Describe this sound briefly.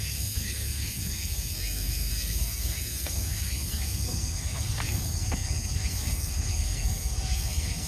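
Steady chorus of insects buzzing.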